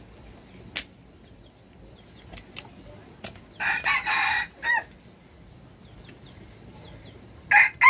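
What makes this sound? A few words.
rooster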